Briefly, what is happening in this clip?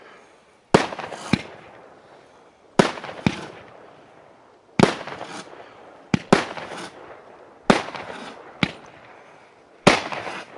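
Brothers "Winner" firework cake firing shots.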